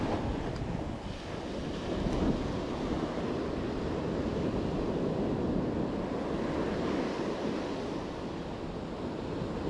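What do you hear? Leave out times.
Ocean surf breaking and washing up the sand, rising and falling as each wave comes in, with wind buffeting the microphone.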